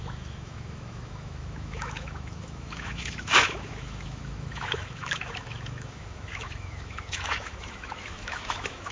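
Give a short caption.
Shallow water splashing and sloshing as a woven bamboo plunge basket is pushed down into it and a person wades, fishing by hand. Faint, with sharp short splashes now and then.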